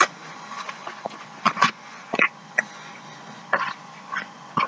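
About half a dozen short, sharp clicks and taps from handling close to the microphone, scattered irregularly over a faint steady hum.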